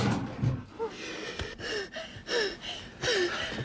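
A girl's frightened gasping breaths, short and quick, several in a row, each with a small falling whimper. The tail of a louder noise dies away at the start.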